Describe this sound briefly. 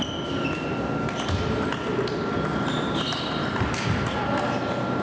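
Table tennis balls clicking off bats and tables, with several tables in play at once. A murmur of voices and a thin steady hum sit under the clicks.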